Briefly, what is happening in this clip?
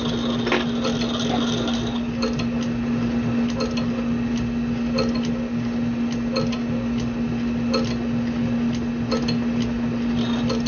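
Belt-driven vintage lathe running steadily with a low hum and a high whine, while a D-bit bores a hard bronze bar. Light clicks are scattered through the sound.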